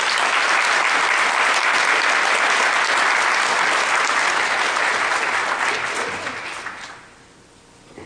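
Audience applauding, tapering off and dying away about seven seconds in.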